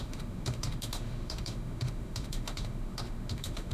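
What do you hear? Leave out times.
Typing on a computer keyboard.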